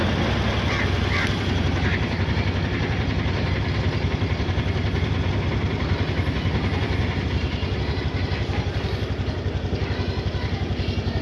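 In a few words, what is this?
motorcycle engine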